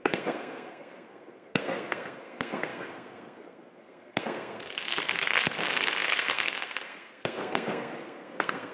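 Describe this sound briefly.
Aerial fireworks bursting one after another, each sharp bang trailing off in a long echo.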